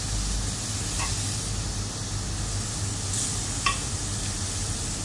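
Zucchini slices sizzling quietly on a hot ridged grill pan, with two light clicks of a fork against the pan, about half a second in and near the end.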